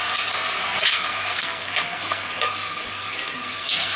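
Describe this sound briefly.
Kitchen tap running into a stainless steel sink while hands are rubbed and rinsed under the stream, with small splashes.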